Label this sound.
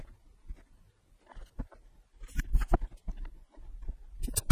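brad nailer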